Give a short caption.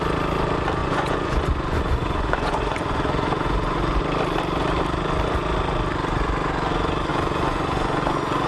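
KTM RC single-cylinder sport bike engine running steadily as the bike is ridden over a rough, stony dirt trail.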